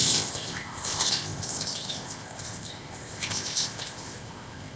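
Tap water running and splashing into a metal bowl of rice being rinsed at the kitchen sink, growing fainter toward the end.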